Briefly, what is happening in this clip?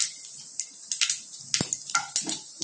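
Cumin seeds crackling and popping in hot oil during tempering, a string of irregular sharp pops that shows the oil is hot enough.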